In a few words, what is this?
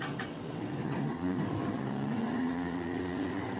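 vehicle engine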